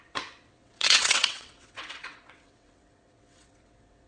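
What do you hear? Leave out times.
A deck of tarot cards being shuffled by hand.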